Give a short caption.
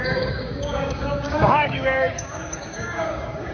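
Basketball dribbled on a hardwood gym floor during play, with voices calling out across the large gym.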